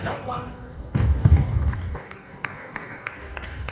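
Table tennis ball clicking against the bats and table in a rally, about three sharp hits a second. A short voice cry near the start.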